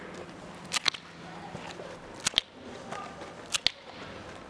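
Slow footsteps of hard-soled shoes on pavement: four steps, each a sharp double click of heel then sole, about one every second and a half, over a faint steady hiss.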